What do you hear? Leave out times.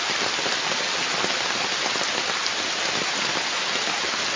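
Heavy rain pouring steadily, an even unbroken hiss, with a steady high-pitched note running through it.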